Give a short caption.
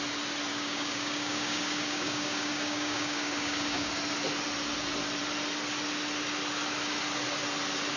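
Several robot vacuum cleaners, among them an iRobot Roomba 980, running together and sweeping paper confetti off a parquet floor. Their motors and brushes make a steady whirring hiss with a steady low hum tone through it.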